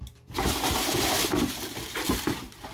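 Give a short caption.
Cardboard box and packaging handled while unboxing.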